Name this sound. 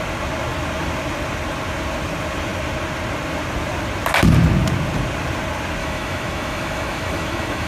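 baseball bat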